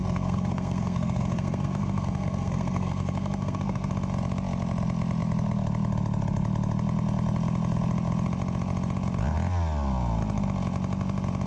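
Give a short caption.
McCulloch Model 33B chainsaw's two-stroke engine on its test run after a carburetor rebuild.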